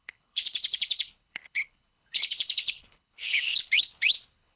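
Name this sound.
prinia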